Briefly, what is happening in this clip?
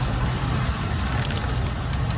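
Steady low rumble of outdoor background noise, with no clear events standing out.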